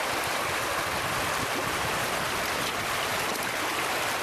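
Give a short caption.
Shallow creek water running steadily over rocks, an even rushing sound.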